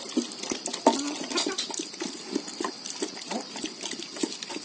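Pig eating wet feed: many quick smacking, slurping sounds, with a few short animal calls, the loudest about a second in.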